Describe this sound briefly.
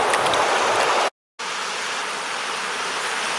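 Shallow river running over rocks: a steady rushing of water.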